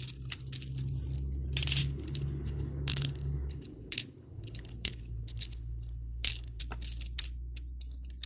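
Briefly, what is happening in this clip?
Plastic acrylic beads clicking and rattling against each other and the clear plastic compartment tray as fingers pick through and move them, in many quick separate clicks with busier rattling stretches.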